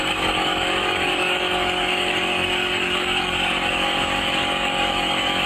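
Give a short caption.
Automatic-feed laser cloth-cutting machine running steadily as its laser head traces a cutting pattern across fabric, a constant mechanical hum and hiss.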